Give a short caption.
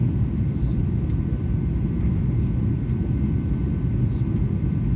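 Boeing 777-300ER engines heard from inside the economy cabin as the jet climbs out after takeoff: a steady low rumble.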